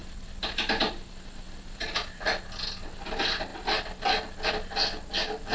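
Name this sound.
ratchet wrench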